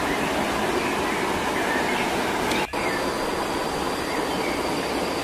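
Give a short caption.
Steady rushing water of a small waterfall and stream.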